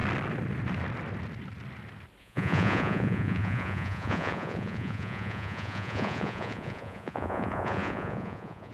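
Battle sounds of explosions and gunfire. A blast dies away, a second big blast comes about two and a half seconds in and rumbles down, and sharper single shots and bangs follow here and there.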